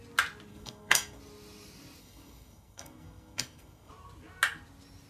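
Four or five short, sharp clicks at uneven intervals, the loudest about half a second in, over a faint low steady hum.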